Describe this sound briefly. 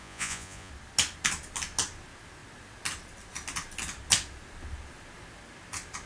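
Typing on a keyboard: light clicks in short, irregular runs separated by pauses.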